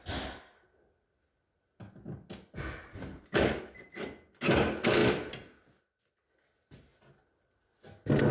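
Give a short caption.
Knocks and thunks of metal drawer-slide hardware being handled and fastened inside a cabinet.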